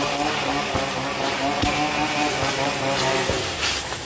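A flying insect buzzing close by in low droning pulses, about five a second. Footsteps on a dirt forest path give scattered clicks, with one sharp, loud snap, like a twig breaking underfoot, a little before halfway.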